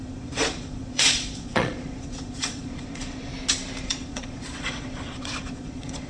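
Sticky tape being torn and pressed on by hand: a sharp tearing snap about a second in, then a few lighter clicks and taps, over a faint steady low hum.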